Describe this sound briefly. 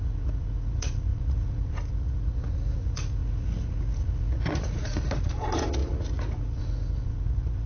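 Flush side cutters snipping the leads of freshly soldered capacitors on a circuit board.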